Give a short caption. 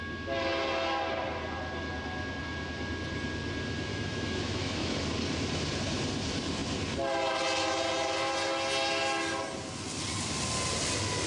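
A diesel freight locomotive in Canadian National paint sounds its horn for a grade crossing.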